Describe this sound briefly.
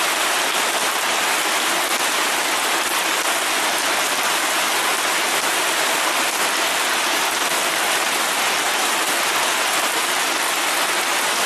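Steady rain falling: a dense, even hiss scattered with small drop ticks.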